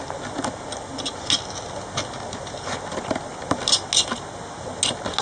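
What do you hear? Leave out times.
Scattered taps, scratches and small clicks as a Scottish Fold kitten paws at the camera and its strap.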